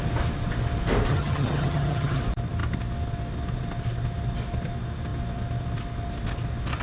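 Steady low machine hum with a faint steady tone, and a few light clicks and knocks as a screwdriver works on the metal casing of an air conditioner's outdoor unit.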